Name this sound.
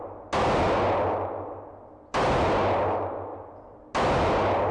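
pistol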